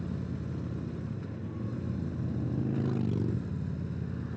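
Harley-Davidson Tri-Glide trike's 114 V-twin engine running steadily under way. About three seconds in its note rises and swells louder for a moment, then settles back.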